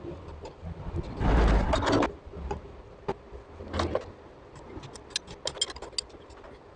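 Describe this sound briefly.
Metal clinks and knocks of hand tools and engine parts as a Honda CG125's flywheel magneto rotor is fitted over the stator and its centre nut is worked with a spanner.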